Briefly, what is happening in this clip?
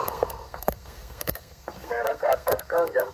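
Scattered light clicks and taps from someone walking.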